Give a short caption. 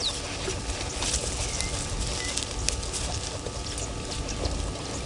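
Small birds calling.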